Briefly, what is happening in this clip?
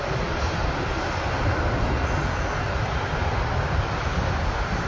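Business jet climbing away just after takeoff, its jet engines giving a steady, even rumble.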